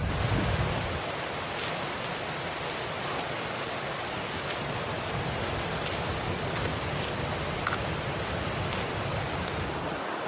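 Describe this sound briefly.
Steady rush of a rocky mountain stream cascading over boulders.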